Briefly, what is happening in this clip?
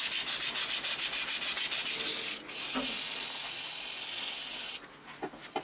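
Sandpaper rubbed rapidly back and forth by hand on an aluminium jig saw gear housing, in long runs of quick even strokes.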